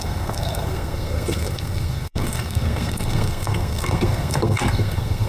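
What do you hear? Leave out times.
Hands pressing and patting minced pork filling into bell pepper rings on a stainless steel tray: soft squishes and scattered small clicks and taps.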